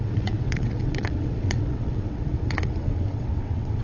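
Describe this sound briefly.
Scattered sharp clicks and ticks from handling a foam soap pump bottle over a bowl of glue, about ten at uneven intervals, over a steady low hum.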